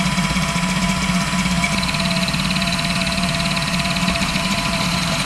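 Snapmaker Original 3-in-1 laser engraving cardboard: a steady mechanical hum from the stepper motors moving the laser head and bed, with a slightly higher whine joining about one and a half seconds in.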